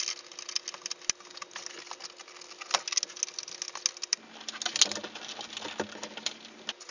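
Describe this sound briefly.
Irregular small clicks, ticks and rustles of insulated wires being pushed and bent into a metal breaker panel and worked at its terminals, over a faint steady hum.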